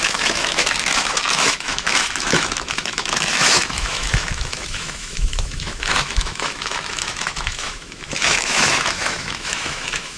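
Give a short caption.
Plastic noodle packet crinkling and crunching as it is torn open and the dry noodles inside are handled.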